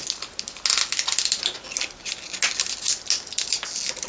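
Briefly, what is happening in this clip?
Clear plastic wrapping crinkling and tearing as small toy capsules are unwrapped by hand, a continuous run of crackles and short rips.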